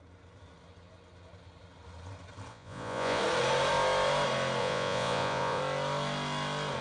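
Drag-racing Ford Mustang engine idling, then revved hard about two and a half seconds in and held at high revs through a burnout, with the rear tyres spinning and smoking.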